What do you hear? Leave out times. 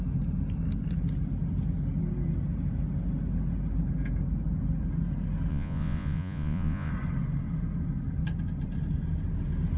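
A car's steady low engine and road rumble heard from inside the cabin while driving on a wet road, with a few faint clicks.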